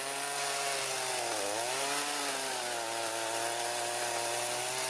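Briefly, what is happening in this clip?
A Stihl MS180C two-stroke chainsaw engine running on its test run with a newly fitted carburetor. It is revved up and down again and again, the pitch rising and falling.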